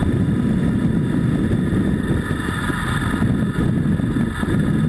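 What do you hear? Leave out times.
Adventure motorcycle engine running under way with road and wind noise.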